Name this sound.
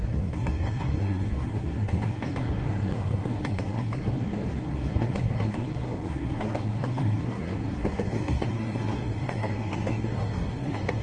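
freight train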